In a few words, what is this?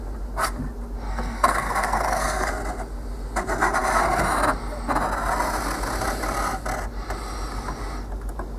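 scribing tool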